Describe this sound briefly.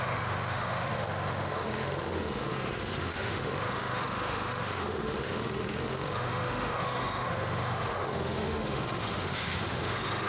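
Elemax 5 kVA portable generator with its Honda petrol engine running steadily after being restored and serviced, a loud, even engine note.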